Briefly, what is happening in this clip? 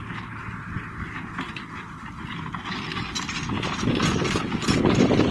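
Horse-drawn four-wheeled carriage trotting past close by.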